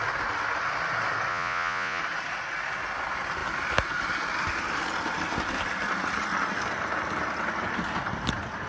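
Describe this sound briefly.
1912 Bing O gauge clockwork locomotive running on tinplate track: a steady whir of the spring-driven motor and wheels, with a couple of sharp clicks.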